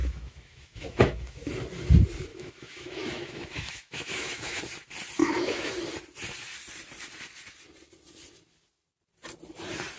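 Cushions and bedding being handled: soft fabric rustling, with two sharp thumps about a second apart near the start as the cushions are moved. The sound cuts out completely for a moment about three quarters of the way through.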